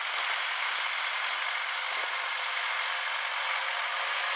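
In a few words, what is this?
tractor engine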